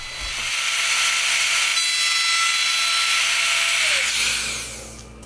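Trim router running at speed with a steady high whine, then switched off about four seconds in and winding down to a stop.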